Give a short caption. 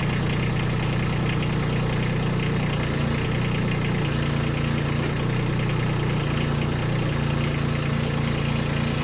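Kubota compact tractor's diesel engine running steadily, its note shifting a few times while the hydraulics swing the front snow plow blade from side to side.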